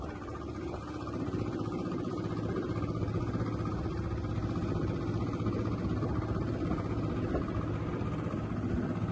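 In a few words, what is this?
outboard motor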